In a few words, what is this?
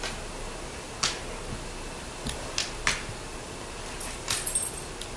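clicks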